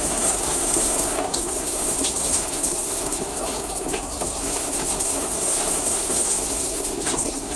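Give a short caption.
Shower running: a steady rush of water spraying and splashing, with small irregular splashes and drips.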